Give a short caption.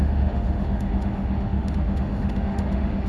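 Volvo B11RT coach's six-cylinder diesel cruising at a steady motorway speed, heard from inside the coach: a constant low hum over tyre and road rumble, unchanging throughout.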